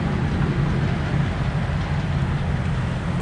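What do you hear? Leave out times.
Diesel locomotive rumbling steadily while a locomotive horn sounds three blasts.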